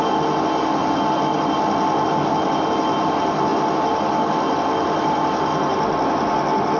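Edgwick metal lathe running steadily with its chuck spinning, a loud, even mechanical hum with several held tones.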